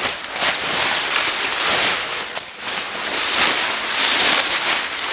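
Nylon fabric rustling and swishing as a sleeping bag is pushed and stuffed into a hammock, in repeated rough surges with a single sharp click partway through.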